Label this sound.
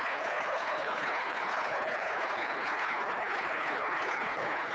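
crowd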